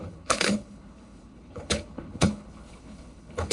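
A Yamata FY9300-D4 direct-drive industrial lockstitch sewing machine stops stitching just after the start. Four sharp mechanical clicks follow, spread over the next few seconds.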